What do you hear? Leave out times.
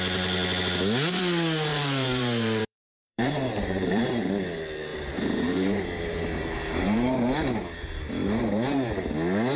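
KTM SX 125 two-stroke dirt bike engine being ridden hard through snow.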